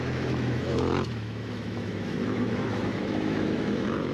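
Motorcycle engine running steadily, with a slight change in its note about half a second in.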